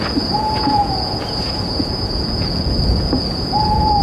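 Owl hooting: two single, slightly falling notes about three seconds apart, over a steady high chirring of crickets.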